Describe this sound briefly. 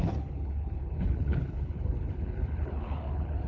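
Inside the cab of a GAZelle camper van on the move: steady low engine and road rumble.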